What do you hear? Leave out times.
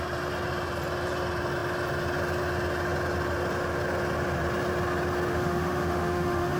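Yanmar YT490A tractor's diesel engine running steadily under load while its PTO-driven Maschio rotary tiller churns the soil, growing gradually louder as the tractor comes closer.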